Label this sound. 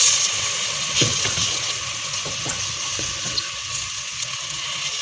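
frying onions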